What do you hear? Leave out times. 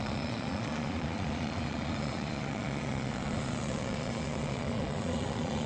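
Diesel engines of fire ladder trucks running steadily with their aerial ladders raised.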